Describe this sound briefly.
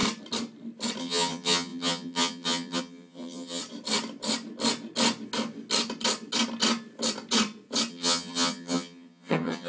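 Hand file rasping on a metal workpiece held in a bench vise, in quick even strokes.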